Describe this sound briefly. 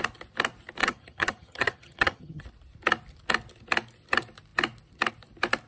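Universal Speed Feed trimmer head clicking as its top is turned against the back base to wind trimmer line in.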